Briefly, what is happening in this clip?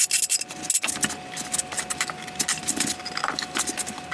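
Tile-setting work: scraping of a trowel over thinset, and plastic T-Lock tile-leveling clips clicking and clattering on porcelain tile. The sounds come in busy, irregular stretches separated by quieter gaps, over a faint steady hum.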